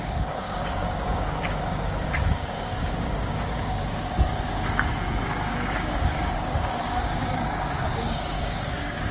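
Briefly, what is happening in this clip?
A machine running steadily, a low engine-like hum with a constant held tone, with a few short knocks over it.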